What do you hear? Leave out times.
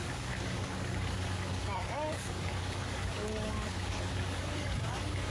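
Water running steadily through a wooden sluice trough, with a low steady hum underneath.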